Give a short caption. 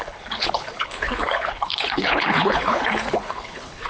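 Kayak paddle strokes in the water.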